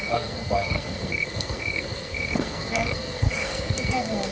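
Crickets chirping faintly: a short high chirp repeating evenly a little under twice a second, over a steady higher-pitched insect trill.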